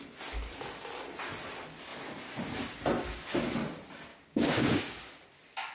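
Steel cabinet of a TACKLIFE propane fire pit table being lifted and turned over on cardboard packing: scraping and rubbing, a few knocks, and one louder bump about four and a half seconds in.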